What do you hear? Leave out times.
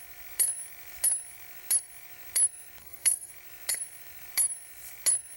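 Hammer driving an iron snare stake into the ground.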